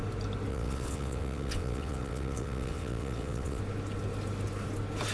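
Hands working raw chicken pieces in a bowl of water, with soft splashing and dripping and a few slightly louder splashes about two and five seconds in. A steady low hum runs underneath.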